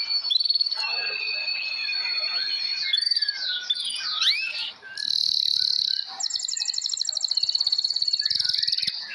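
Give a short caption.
Several caged songbirds calling and singing together: varied whistled notes, glides and chirps.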